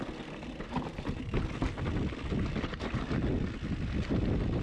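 Mountain bike rolling down a rocky singletrack: tyres crunching over stones and the bike rattling with many small knocks, under a steady rumble of wind on the action camera's microphone.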